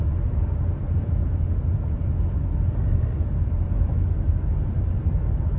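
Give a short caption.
Steady low rumble of a moving vehicle.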